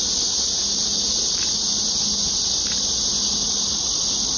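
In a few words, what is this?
insects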